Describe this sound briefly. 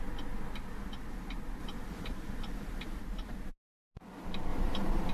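2019 Cadillac XTS's hazard warning flasher ticking.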